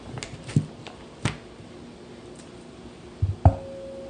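Kitchen knife slicing a block of cold butter on parchment paper: a few soft ticks and paper crinkles. About three and a half seconds in comes a sharper knock, followed by a short ringing note.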